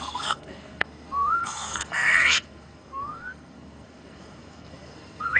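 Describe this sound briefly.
Black-capped lory calling.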